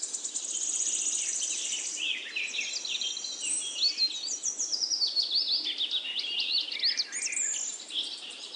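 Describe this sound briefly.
Several birds chirping and singing in quick twittering trills, busier in some stretches and thinner in others.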